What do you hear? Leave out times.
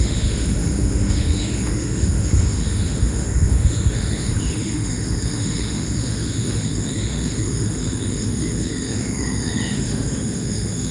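Dawn ambience of insects chirring in a steady high chorus over a low steady rumble, with a few short bird chirps scattered through.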